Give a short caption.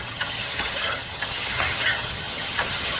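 Egg fried rice sizzling faintly in a pan on a portable gas stove.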